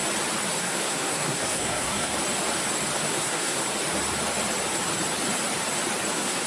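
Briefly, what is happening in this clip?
Steady, even rushing noise of a river flowing, with a thin, high, steady whine over it.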